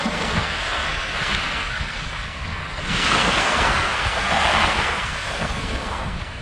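Small waves lapping and washing up onto a sandy shore, the wash swelling about two and a half seconds in and again near the end, with a low wind rumble on the microphone.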